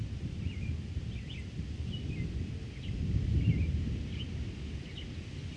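Wind blowing across a field, a low noise that swells for a second or so in the middle, with small birds chirping over it in many short high calls.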